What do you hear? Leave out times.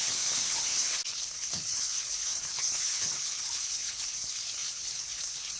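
Peeled hard-boiled eggs frying in hot oil in a stainless steel pan: a steady sizzle with a few knocks of a metal utensil turning them.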